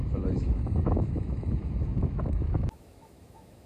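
Wind buffeting the microphone, a loud, irregular low rumble, which cuts off abruptly near the end to a much quieter, even hiss.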